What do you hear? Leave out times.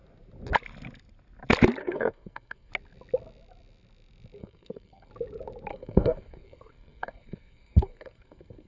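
Water sloshing and gurgling around a GoPro's waterproof housing as it rides at the waterline, broken by about ten irregular sharp splashes and knocks.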